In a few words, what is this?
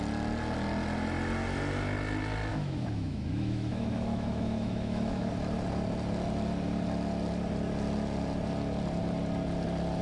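motorcycle engine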